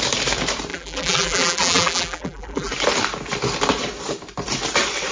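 Wrapping paper crinkling and tearing as it is pulled off a gift box by hand, in irregular rustles, loudest a little over a second in.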